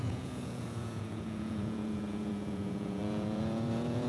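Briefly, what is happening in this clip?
Onboard sound of a motorcycle engine lapping a racetrack under steady wind rush.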